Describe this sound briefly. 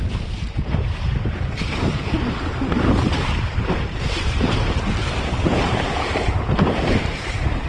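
Wind buffeting the microphone over the rush and splash of a small sailboat's hull slapping through choppy sea under sail.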